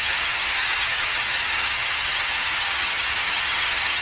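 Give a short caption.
Diced chicken breast and potato cubes sizzling steadily in oil in a frying pan.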